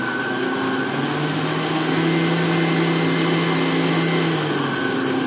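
BQ countertop jug blender motor running, blending milk and fruit into a smoothie. Its speed steps up about a second in and drops back about four and a half seconds in as the speed knob is turned.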